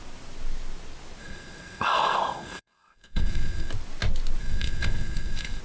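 A man's long, breathy sigh close to the microphone, then a short dead-silent gap where a word is muted out. This is followed by heavy breathing and rumbling handling noise on the microphone, with a couple of sharp clicks.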